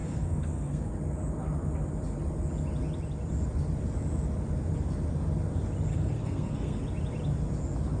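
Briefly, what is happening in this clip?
Outdoor morning ambience: a steady low hum.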